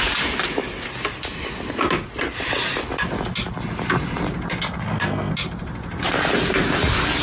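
Viessmann Vitodens 111-W gas boiler powering up: irregular sharp clicks and ticks, with a low hum through the middle.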